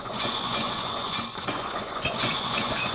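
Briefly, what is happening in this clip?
A mechanism ratcheting and clicking.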